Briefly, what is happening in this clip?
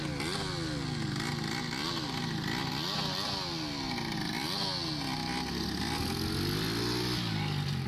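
Small mini dirt bike engine revving up and down over and over.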